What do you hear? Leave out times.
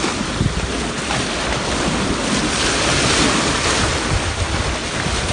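Sea waves washing and breaking against a rocky shore, with wind buffeting the microphone.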